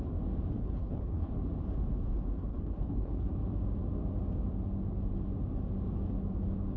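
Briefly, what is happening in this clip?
Steady road noise of a car cruising at highway speed, around 120 km/h: tyre and wind roar with a low engine drone, unbroken throughout.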